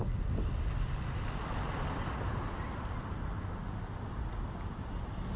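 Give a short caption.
Wind buffeting the microphone of a moving e-bike.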